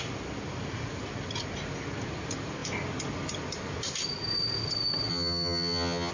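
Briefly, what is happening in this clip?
Small metal clicks and taps from handling a turbocharger's wastegate actuator rod and lock clip as they are fitted to the wastegate arm.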